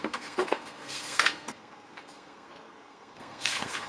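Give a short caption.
Paper book pages being flipped and rustling in a series of short, quick swishes.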